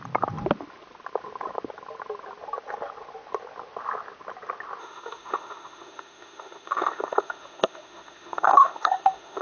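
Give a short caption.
Muffled knocks, clicks and rubbing noises heard underwater through a camera's waterproof housing.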